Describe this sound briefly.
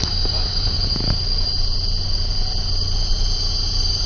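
Steady high-pitched insect drone holding one constant tone throughout, over a low background rumble.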